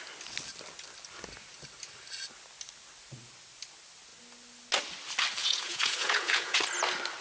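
Compound bow shot, a single sharp loud snap of the string about two-thirds of the way in. Right after it comes a quick run of cracks and clicks as the arrowed bull elk runs off through brush and dead timber.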